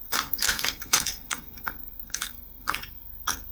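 A stickerless 3x3 speed cube turned by hand through a commutator: about ten short plastic clicks of separate layer turns, unevenly spaced and clustered in the first half.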